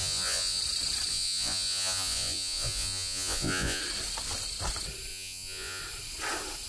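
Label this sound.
insects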